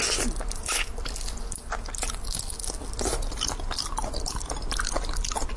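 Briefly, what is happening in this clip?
Close-miked biting and crunching through the shells of whole lemon-marinated raw shrimp (Chinese drunken shrimp), with chewing and a dense run of small irregular crackles and clicks.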